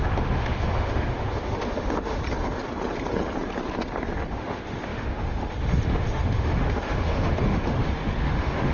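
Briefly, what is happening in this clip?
Mondraker Crafty electric mountain bike rolling along a loose gravel track: a steady crunch of tyres on gravel, with a low, gusting rumble of wind on the microphone.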